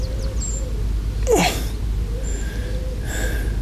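A person's short vocal sound with a steeply falling pitch about one and a half seconds in, then a breathy hiss near the end.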